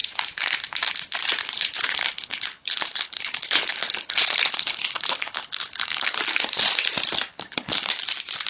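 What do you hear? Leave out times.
A paper mailing envelope being snipped open with scissors and torn, with sharp snips and crackling.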